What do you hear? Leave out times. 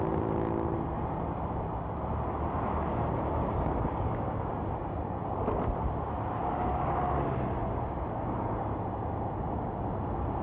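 Wind rumble and engine and road noise from a moving motorcycle.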